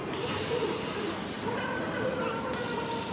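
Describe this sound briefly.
Compressed air hissing from the pneumatic BAF cuff and hem folding device on an industrial interlock sewing machine. The hiss cuts on and off sharply.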